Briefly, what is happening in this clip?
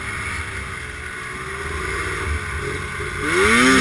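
Snowmobile engine running under throttle, its pitch swinging up and down.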